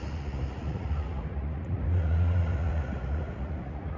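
A slow, deep breath in and out close to the microphone, over a steady low hum that grows louder about halfway through.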